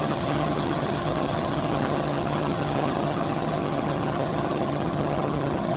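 Steady, even drone of a wooden fishing boat's engine as the boat moves past, blended with the wash of water and surf.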